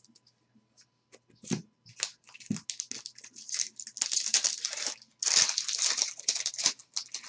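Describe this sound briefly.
A foil trading-card pack handled and torn open by hand, its wrapper crinkling. Scattered light clicks and taps come first.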